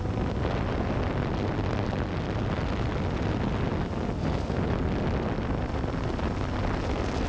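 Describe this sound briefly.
DJI Phantom 2 quadcopter's motors and propellers buzzing steadily, recorded by the camera riding on the drone, with wind rushing over the microphone.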